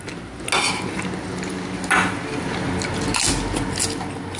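A person chewing a mouthful of food close to the microphone, with four short sharp mouth clicks spread through it.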